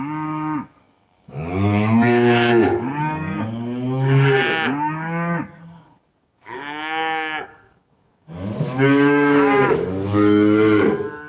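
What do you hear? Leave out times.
Cows mooing.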